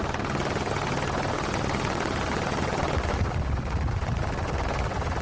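Helicopter in steady flight: an even, low rotor drone under a constant rushing noise.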